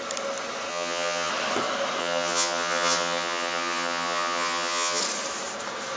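Camera handling noise: a steady hiss with a faint hum, and two small clicks about two and a half seconds in.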